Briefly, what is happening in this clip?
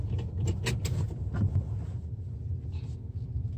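A 2018 Mazda 6 idling, a steady low rumble heard inside its cabin, with a few sharp clicks and knocks.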